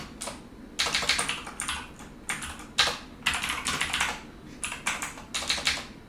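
Typing on a computer keyboard: short bursts of quick keystrokes with brief pauses between them.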